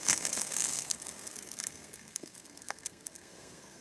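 Dry leaf litter crackling and rustling as someone moves through it, with crisp crunches loudest in the first second or so. It then fades to a few faint scattered ticks.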